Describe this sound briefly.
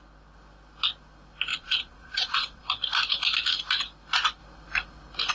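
Computer keyboard typing: irregular runs of keystrokes.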